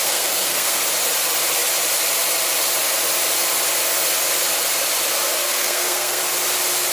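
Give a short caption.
High-speed flat-cam six-shuttle circular loom running: a loud, steady mechanical whirr with a faint hum underneath.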